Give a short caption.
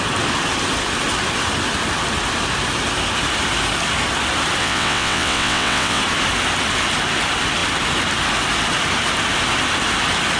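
Heavy rain pouring onto a wet street and pavement, a steady hiss.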